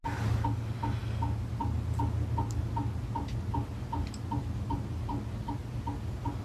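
Newly installed solar-powered roof vent fan making a steady ticking like a fast clock, a little under three ticks a second. The ticking is soft and not terribly loud.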